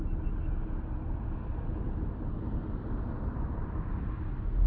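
A car running, with a steady low rumble of engine and road noise.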